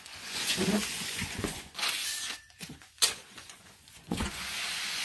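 Cardboard boxes and packaging being handled and shifted, rustling and scraping, with a single sharp knock about three seconds in.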